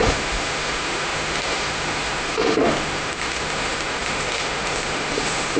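Minced garlic frying gently in hot oil in a wok, a steady low sizzle. A spatula stirring it scrapes and knocks against the wok a few times, loudest about two and a half seconds in.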